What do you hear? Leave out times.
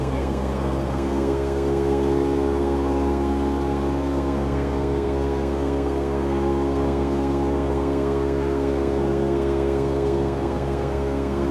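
Single-engine light aircraft's piston engine and propeller droning steadily, heard inside the cockpit during the landing approach.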